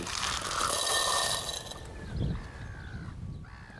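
Small rounded beach pebbles poured into a glass jar onto a layer of sand: a rattling clatter of stones against the glass and each other, lasting about a second and a half. A soft thump follows about halfway through.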